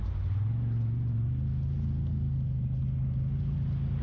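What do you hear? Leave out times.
Honda Talon 1000R side-by-side's parallel-twin engine running under way, the revs dropping and rising again several times as the throttle changes.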